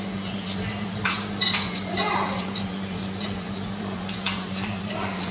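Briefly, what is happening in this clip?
Banana stem pith being cut into small pieces against a fixed curved boti blade, with irregular clicks and taps as the pieces drop onto a steel plate. A steady low electrical hum runs underneath.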